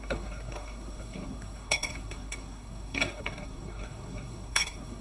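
A long-handled metal ladle clinking against a glass punch bowl and tumbler as punch is ladled out: about five sharp, ringing clinks spread through the few seconds, over a faint steady low hum.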